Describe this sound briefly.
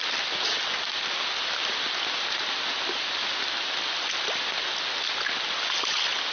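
Steady rain falling, an even hiss of drops hitting the ground and puddles.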